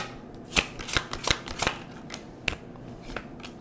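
Tarot deck being shuffled by hand: a quick, irregular run of card-on-card clicks and slaps.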